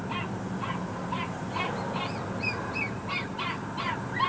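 A puppy crying in a crate, a rapid series of short, high-pitched cries, about three a second.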